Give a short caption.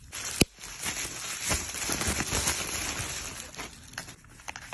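Plastic wrap and bubble wrap crinkling and rustling as packaged makeup is unwrapped and handled, with many sharp clicks and taps of boxes and compacts.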